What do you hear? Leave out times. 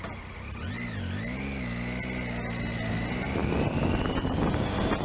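Motorcycle engine idling steadily.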